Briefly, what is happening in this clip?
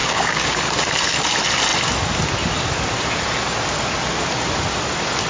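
Insects droning steadily at a high pitch.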